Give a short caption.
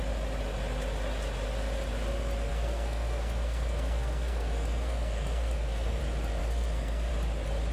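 Isuzu Elf microbus on the move, heard from inside the cabin: a steady drone of diesel engine and road noise with a deep rumble underneath and a constant hum.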